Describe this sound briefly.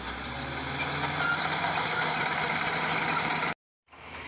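Crawler bulldozer's diesel engine running steadily while pushing soil.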